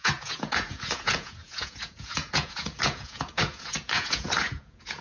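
A tarot deck being shuffled by hand: a rapid, irregular patter of cards clicking and slapping against each other.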